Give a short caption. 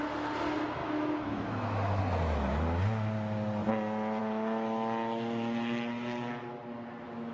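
Classic rally car's engine working hard at high revs on a tarmac stage.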